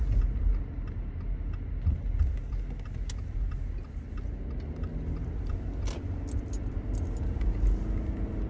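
Steady low road and engine rumble inside a moving car's cabin, with scattered small clicks and light rattles.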